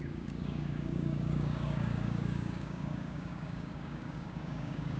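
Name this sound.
road traffic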